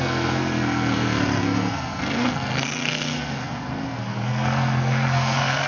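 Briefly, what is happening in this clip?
Mud truck's engine revving hard under load. Its pitch climbs and drops again and again.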